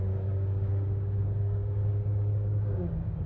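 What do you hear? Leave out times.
A turbocharged Buick accelerating at highway speed, heard from inside the cabin over steady road and tyre noise.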